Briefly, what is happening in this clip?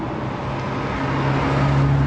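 A stream of cars driving past, one after another.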